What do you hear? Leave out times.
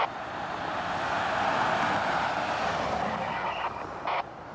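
Road traffic, with vehicles swelling past one after another in a steady rushing noise.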